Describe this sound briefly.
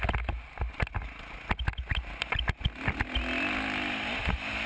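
Dirt bike engine running under load around a motocross track, its pitch rising and falling as the throttle opens and closes. Heavy wind buffeting on the camera's microphone drowns much of it.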